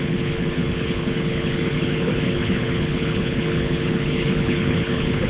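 Steady hiss with a faint, even hum underneath from an open live audio link that carries no voice, while the reporter has not yet answered.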